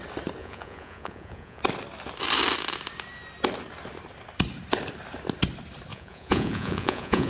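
Aerial fireworks shells bursting in a string of sharp bangs about a second apart. The bangs come thicker near the end, with dense crackling.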